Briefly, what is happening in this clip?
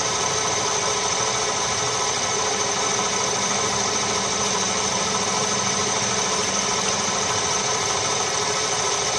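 Metal lathe running with its carbide tool cutting the inner face of a small spinning brake drum: a steady machine whine with several held tones.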